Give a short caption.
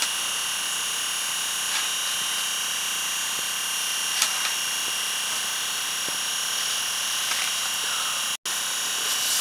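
A steady, high-pitched whine made of several fixed tones.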